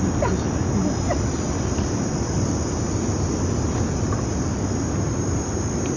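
Steady high-pitched chorus of night insects, a constant trilling drone. A few faint short chirps are heard in the first second and a half.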